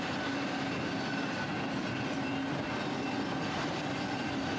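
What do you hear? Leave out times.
Double-stack intermodal container train rolling past close by: a steady loud rumble of wheels on rail, with a few steady tones riding on it and no change in pace.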